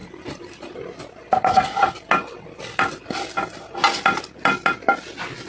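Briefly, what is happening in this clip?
Rice grains poured into boiling water in a pressure cooker, a soft rustling hiss.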